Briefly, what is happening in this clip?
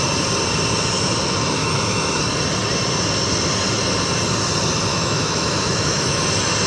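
Jet aircraft on the ramp running steadily, a constant whine with several held high tones over a broad rumble.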